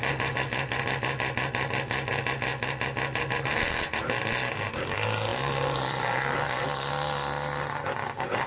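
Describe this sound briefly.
Mazda 13B peripheral-port rotary engine running with a loud, choppy pulsing idle.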